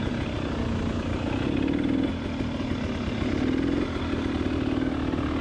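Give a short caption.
Two-stroke engine of a 2022 KTM 300 XC-W enduro motorcycle being ridden, the revs rising and falling with the throttle.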